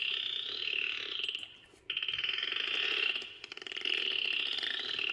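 Dolphin burst-pulse sounds: three rapid buzzing pulse trains, each one to two seconds long, with short breaks between them.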